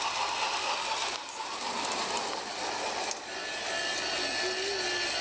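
G-scale model train running steadily along the garden railway track.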